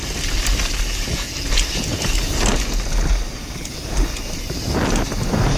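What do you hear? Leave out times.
Wind rushing over the camera's microphone as a YT Capra mountain bike descends a dirt trail at speed, with its tyres rumbling on the dirt and the bike clattering over roots and bumps, including a few sharp knocks.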